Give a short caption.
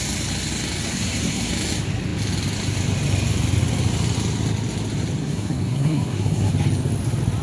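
Road traffic driving over a level crossing.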